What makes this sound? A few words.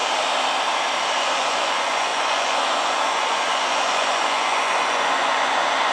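heat gun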